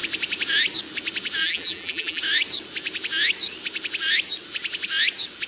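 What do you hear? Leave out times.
Ezo cicada (Lyristes japonicus) singing a loud, steady, unbroken buzz.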